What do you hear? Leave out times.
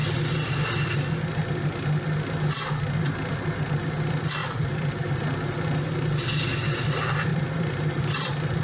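Grizzly wood lathe running with a steady hum while a turning tool cuts the spinning wood blank in repeated scraping passes.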